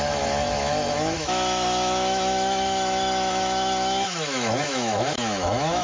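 Chainsaw engine running at high speed, its pitch held steady with a small step about one and a half seconds in. Near the end the pitch dips and climbs back about four times in quick succession, then steadies again.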